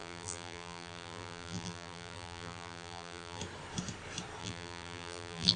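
Computer mouse clicking while scrubbing a video editor's timeline: about ten short, scattered clicks, some in quick pairs, the loudest near the end, over faint room hiss.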